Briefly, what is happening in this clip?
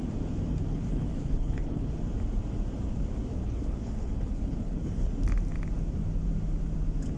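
Steady low road rumble of a car's tyres and engine, heard from inside the cabin while driving.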